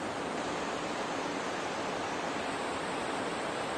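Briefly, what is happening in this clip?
Steady, even rushing noise with nothing standing out in it, like running water.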